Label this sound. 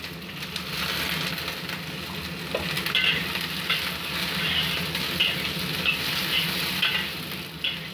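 stir-frying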